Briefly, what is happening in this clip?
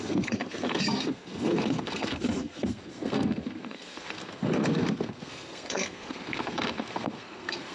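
Water splashing and lapping against a plastic pedal kayak as it is pushed off a pebble beach and pedalled out, with irregular knocks of gear against the hull.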